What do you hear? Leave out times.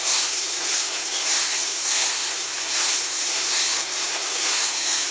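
Motorboat running at steady cruising speed: a constant engine drone under the rush of water spraying along the hull, with wind.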